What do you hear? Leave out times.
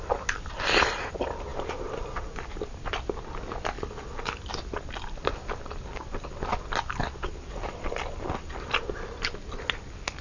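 Eating sounds: chewing and crunching with many sharp clicks and cracks, a few louder cracks standing out.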